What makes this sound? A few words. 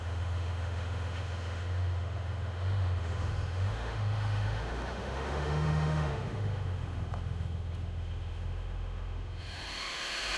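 pickup engine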